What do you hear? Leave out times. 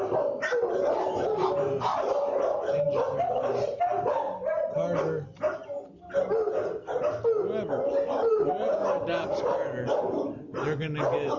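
Many dogs barking at once in shelter kennels.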